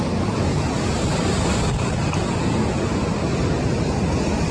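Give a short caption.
Wind buffeting the microphone over the steady wash of rough surf from a storm swell, a constant noise with a heavy low rumble and no breaks.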